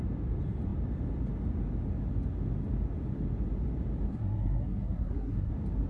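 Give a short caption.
Cabin noise of an Airbus A319-132 on its landing approach, heard from a seat over the wing: a steady rush of airflow and the sound of its IAE V2500 engines.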